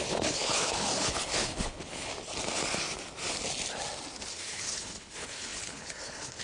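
Nylon fabric of an inflatable sleeping mat rustling and crinkling as it is handled, with scattered small clicks and knocks.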